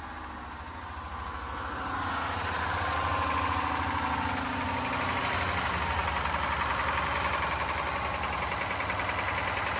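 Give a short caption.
Diesel engine of an old Mudcat horizontal sand dredge running just after starting.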